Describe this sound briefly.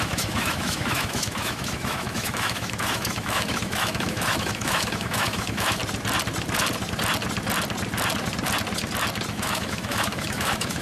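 1917 Austral 3.5 hp stationary oil engine running steadily.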